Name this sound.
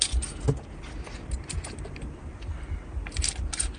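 plastic packaging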